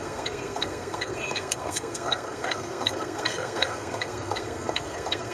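Truck turn-signal ticker clicking steadily at a little under three ticks a second, over the cab's steady engine and road hum.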